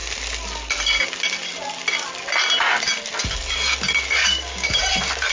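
Fried shallots in hot oil tipped from a small pan into a pot of rice porridge, sizzling as they hit it, with repeated short scrapes and clinks as the pan is scraped out.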